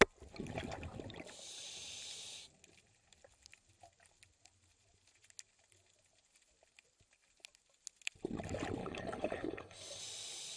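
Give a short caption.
Scuba diver breathing through a regulator underwater.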